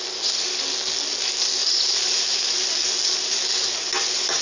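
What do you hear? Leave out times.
Sliced red onions sizzling in hot peanut oil in a stainless steel pan on high heat, a steady frying hiss.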